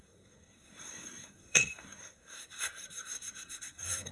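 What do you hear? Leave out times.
Soft rubbing strokes of a paintbrush working watercolour across wet watercolour paper.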